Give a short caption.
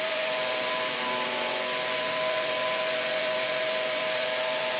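Machinery running in a workshop: a steady whirring hiss with several held tones that shift slightly in pitch a couple of times.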